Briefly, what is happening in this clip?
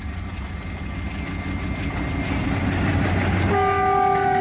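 Pair of Alco diesel locomotives hauling a container train, their engines growing steadily louder as they approach.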